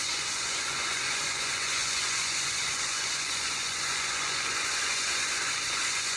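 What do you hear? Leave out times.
Oxy-fuel cutting torch hissing steadily as its flame and oxygen jet cut a hole through a steel forklift fork.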